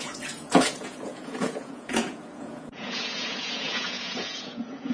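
A few sharp knocks and splashes as a plastic bowl is tipped and handled in a sink. About three seconds in, a tap runs steadily into the bowl for about two seconds.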